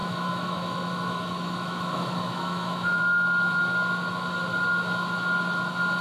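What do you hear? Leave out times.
A few light knocks.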